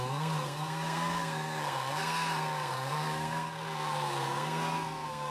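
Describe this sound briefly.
Chainsaw running at high revs while cutting into a tree trunk, its pitch sagging and recovering several times as the chain loads up in the wood.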